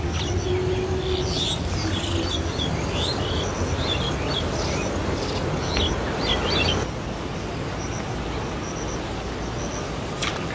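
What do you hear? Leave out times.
Outdoor wildlife sounds.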